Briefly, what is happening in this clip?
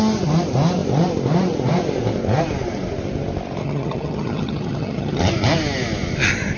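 Gas two-stroke Stihl chainsaws running.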